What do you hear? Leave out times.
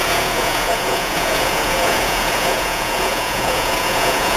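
Metal-working machinery in an engineering workshop running steadily, a lathe among it: a loud, constant mechanical din with a few steady hums.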